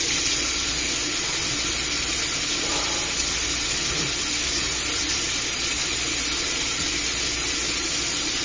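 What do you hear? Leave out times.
Kitchen faucet running steadily into a stainless steel sink, the water splashing over raw chicken gizzards being rinsed and trimmed under the stream.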